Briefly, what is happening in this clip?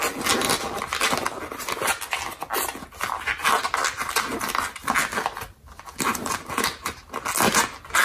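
A Pro-Line Hyrax 1.9-inch rubber RC crawler tire and its dual-stage foam insert being squeezed and worked together by hand: irregular rubbing and scraping of rubber and foam.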